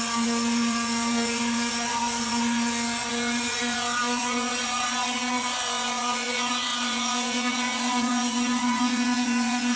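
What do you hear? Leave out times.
Electric palm sanders running steadily, sanding the painted steel body of a fire truck, with a constant buzz.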